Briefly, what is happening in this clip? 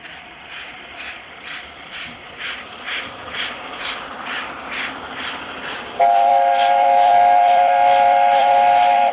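LNER A4 Pacific 60009's three-cylinder engine working hard as it approaches and passes: a regular exhaust beat grows louder and quicker.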